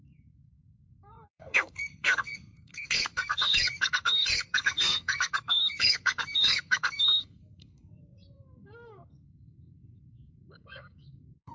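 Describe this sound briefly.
Grey francolin calling.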